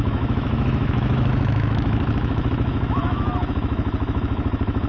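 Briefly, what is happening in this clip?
Quad bike (ATV) engines running on sand, with a steady low rumble underneath.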